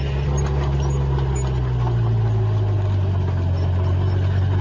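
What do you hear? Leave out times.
Komatsu crawler bulldozer's diesel engine running under load as it pushes soil, with the clatter of its steel tracks.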